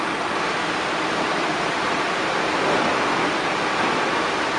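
Steady, even rushing noise in a metro station beside an MR-73 subway train standing at the platform.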